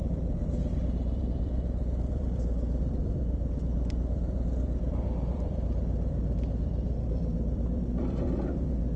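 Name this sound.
motorcycle engine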